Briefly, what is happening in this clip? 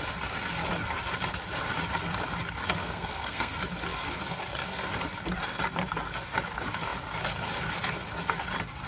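Hand-cranked metal meat grinder turning steadily as it grinds jackfruit: a continuous crunching grind with frequent small clicks.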